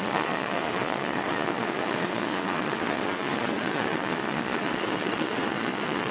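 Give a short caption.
New York City Subway train of R160A cars running into an underground station, with a steady loud rumble of wheels on rail.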